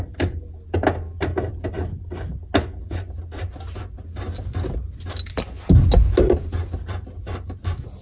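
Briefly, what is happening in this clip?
Small metal nuts and washers clicking and clinking as they are handled and fitted by hand onto the fuel pump mounting plate.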